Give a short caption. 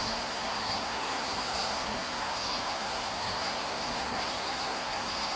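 Steady chorus of insects, a constant high-pitched buzz over a soft background hiss.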